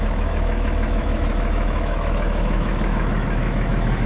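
Kenworth semi truck's diesel engine idling with a steady low rumble, heard close up.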